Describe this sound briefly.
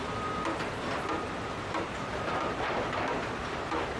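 Construction-site ambience.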